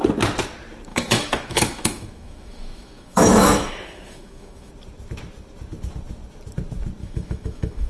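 A spoon clicks and knocks against a flour canister several times while flour is scooped out, then a single loud clatter comes about three seconds in. After it, hands pat and sweep the flour across the countertop with light tapping and scratching.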